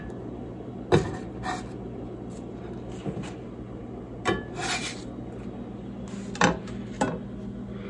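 Cooking utensils clinking and knocking against a nonstick frying pan and a ceramic plate as a pancake is lifted out and plated: about ten sharp clinks, some ringing briefly, over a low steady hum.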